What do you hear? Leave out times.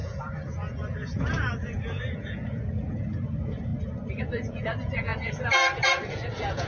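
Steady low engine and road rumble heard from inside a moving vehicle.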